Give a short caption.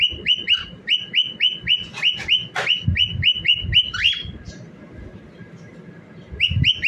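Cockatiel singing.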